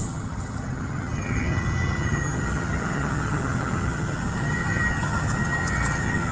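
Two domestic cats in a territorial standoff, yowling: two long, drawn-out wavering howls, the first about a second in, the second longer, near the end. A low steady rumble rises underneath from about halfway.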